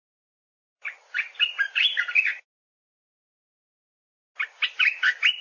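Asian red-eyed bulbul singing: two phrases of quick, jumbled notes, each about a second and a half long, two seconds apart.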